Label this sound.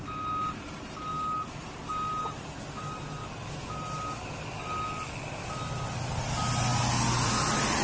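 reversing alarm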